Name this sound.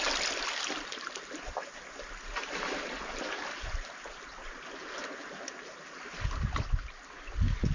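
sea waves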